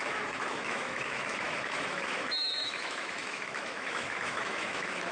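Applause: many hands clapping steadily, with a brief high-pitched squeak about two and a half seconds in.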